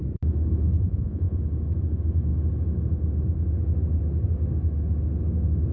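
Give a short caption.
Steady low rumble of a car driving at speed, heard from inside the cabin.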